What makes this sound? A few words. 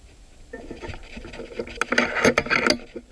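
air rifle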